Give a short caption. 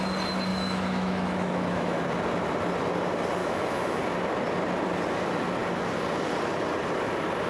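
A MotivePower MP40 diesel locomotive passes close by.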